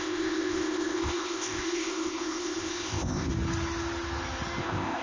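A Fortador steam-cleaning machine running with a steady hum and hiss. A brief low knocking or handling noise comes about three seconds in.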